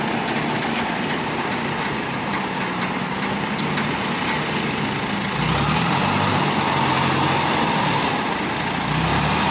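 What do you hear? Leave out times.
Diesel engine of an Escorts Hydra 12 pick-and-carry crane running steadily as the crane drives and works.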